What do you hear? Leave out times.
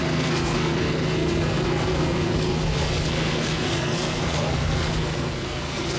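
Steady low engine hum.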